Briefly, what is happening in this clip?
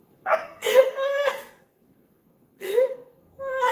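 A person laughing in four short bursts.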